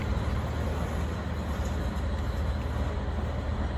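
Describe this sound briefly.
Railway track-maintenance train, a motor car hauling ballast hopper cars, rumbling along the rails as it draws away, its low running noise slowly fading.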